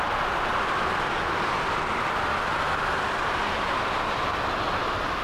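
Jet engines of a twin-engine widebody airliner at takeoff thrust during the takeoff roll and liftoff: a steady rushing jet noise.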